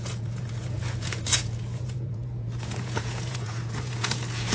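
Crinkling and tearing of the wrapping on a shipping tube being opened by hand, with scattered sharp crackles as a tape strip is peeled off and one louder snap about one and a half seconds in.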